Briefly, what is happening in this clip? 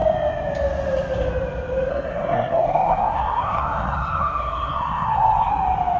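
Wailing alarm siren of a school's fire and earthquake drill.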